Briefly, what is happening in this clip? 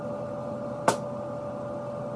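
Steady background hum with a held tone, broken by a few sharp clicks as the cast-iron lathe tailstock and hand tools are handled on the bench.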